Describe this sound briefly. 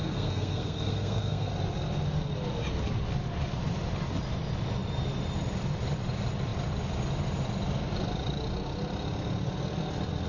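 1996 NovaBUS RTS-06 transit bus under way: its Detroit Diesel Series 50 diesel engine runs with a heavy low drone while the Allison V-Drive transmission gearing whines. The whine rises and falls in pitch several times as the bus gathers speed and slows. The uploader takes this gearing noise as a sign of a worn bus on its last legs.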